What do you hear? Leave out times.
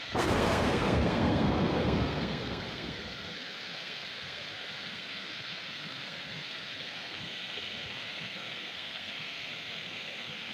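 Waterfall and fast river water rushing steadily over rocks.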